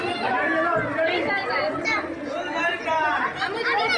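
Chatter of several voices at once, children's among them, talking and calling out.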